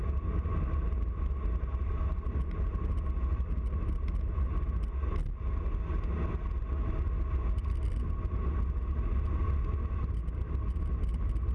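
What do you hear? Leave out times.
Wind buffeting a handlebar-mounted camera's microphone on a fast road-bike descent, a loud steady low rumble, with tyre noise on tarmac and a thin steady hum above it.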